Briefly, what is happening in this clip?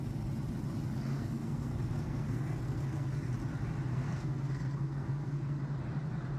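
A pack of big-block modified dirt cars running together at low speed under caution, their big-block V8 engines making a steady, loud low drone.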